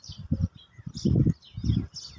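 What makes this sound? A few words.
birds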